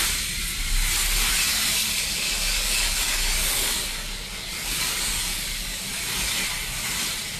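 K'nex roller coaster trains rolling along the plastic track, with some low noise from the model's motors. The sound is a mostly high-pitched rushing noise that swells and eases every few seconds as the trains run the course.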